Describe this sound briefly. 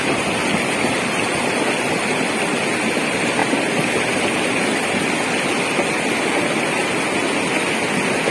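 Muddy flash-flood torrent of a mountain river rushing and churning: a loud, steady rush of water.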